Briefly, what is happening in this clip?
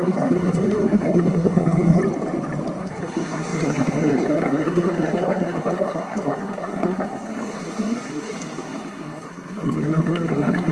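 Scuba diver's breathing through a regulator, heard through the camera's underwater housing.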